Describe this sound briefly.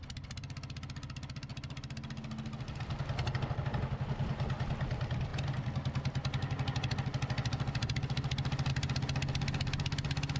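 Engine of a small wooden motorboat running under way.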